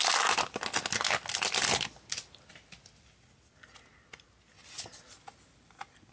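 Foil wrapper of a Pokémon card booster pack crinkling and tearing as it is opened, stopping about one and a half seconds in. Then a few faint clicks and a brief rustle as the cards are handled.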